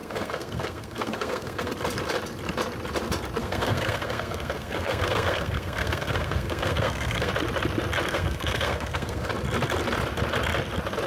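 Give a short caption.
Bicycle rolling over brick paving, its frame and front wire basket rattling quickly over the paver joints along with tyre noise.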